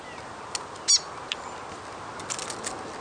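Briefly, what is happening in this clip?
New Zealand fantail calling.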